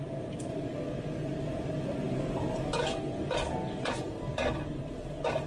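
Stir-frying green beans and dried chillies: a metal spatula scrapes and tosses them around a steel wok, with a string of scrapes about every half second from about two and a half seconds in. Under it runs a steady low sizzle of the beans frying.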